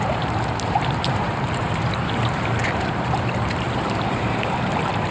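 Shallow creek current running steadily over a gravel bed, with a small click about a second in.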